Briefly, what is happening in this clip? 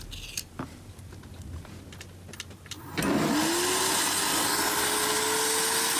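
Light clicks and taps of small tools and phone parts.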